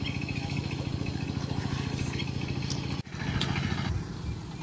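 A motor engine running steadily with an even low throb. It breaks off sharply a little over three seconds in, and a rougher, less even engine-like sound follows.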